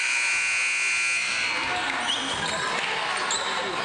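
Gymnasium buzzer sounding one steady, shrill blast for about a second and a half. After it come shoe squeaks on the court floor and voices in the hall.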